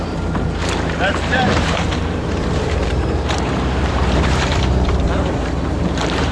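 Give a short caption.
Quad sculling boat under way: the oars work the water in a steady stroke rhythm.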